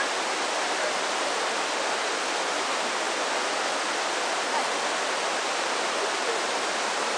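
Jōren Falls, a single tall column of water plunging into its pool below a basalt cliff: a steady, even rush of falling water.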